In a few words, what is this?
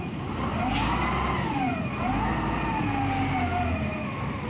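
crane engine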